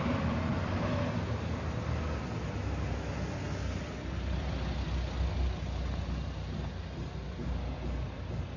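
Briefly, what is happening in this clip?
A motor vehicle driving past on a street.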